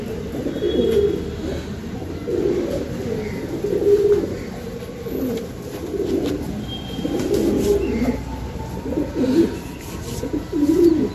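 Domestic pigeons cooing, overlapping low warbling coos coming in repeated bouts of about a second.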